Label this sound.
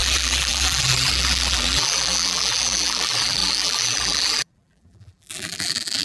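polisher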